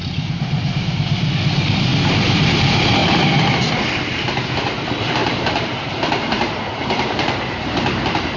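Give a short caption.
Passenger trains passing close by on the track. The first one passes and gradually fades.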